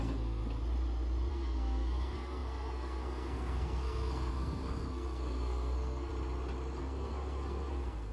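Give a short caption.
Heavy diesel engines of a Hyundai Robex 1300W wheeled excavator and a farm tractor running steadily while the excavator works, with a deep continuous drone.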